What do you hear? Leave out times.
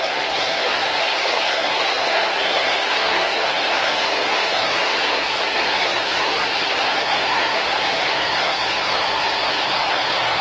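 Freight train rolling past on the rails.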